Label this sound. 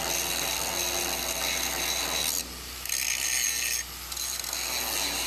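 angle grinder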